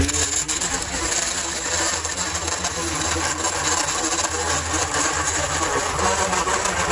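String trimmer edging along a concrete walkway: the spinning line slashing grass and scraping the concrete edge, with a dense, steady rasp. The motor speeds up sharply at the start.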